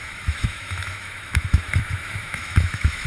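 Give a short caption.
Snowboard riding through powder snow: a steady hiss of the board sliding and snow spraying, broken by frequent irregular low thumps and knocks as the board rides over bumps.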